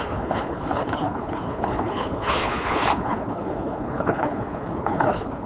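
Paperboard box and paper inserts being handled: soft rustling and scraping, a short sliding scrape about two and a half seconds in, and a few small taps and clicks.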